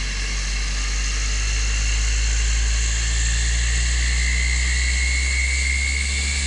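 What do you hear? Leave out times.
SEPECAT Jaguar's Rolls-Royce Turbomeca Adour turbofan running on the ground.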